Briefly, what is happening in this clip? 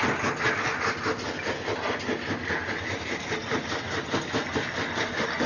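Vibrating grizzly feeder running loaded with quarry boulders: a steady, fast, even rattle of stone on the shaking steel deck, driven by its electric motor.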